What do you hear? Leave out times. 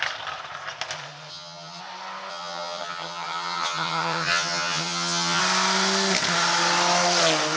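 Rally car engine approaching at speed, revs climbing and dropping back through several gear changes.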